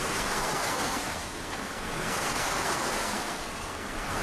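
Water rushing and splashing along a motoring sailboat's hull, the wash swelling and easing every couple of seconds, with wind buffeting the microphone.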